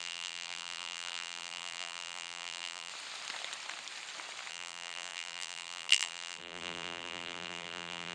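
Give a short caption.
Heavy rain falling in a steady hiss.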